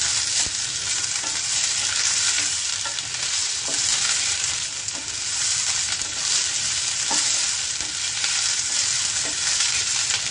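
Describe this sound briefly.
Chopped vegetables (onion, green peas, carrots, curry leaves) sizzling in hot oil in a steel pan while being stirred with a wooden spatula, with faint scrapes of the spatula on the pan.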